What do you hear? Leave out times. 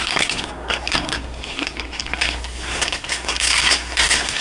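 Packaging being unwrapped by hand.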